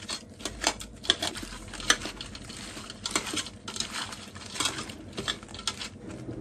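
Raw prawns being tossed and rubbed by hand in a stainless steel bowl to coat them with salt and turmeric: irregular clicks and taps of shells and hand against the metal bowl, thinning out near the end.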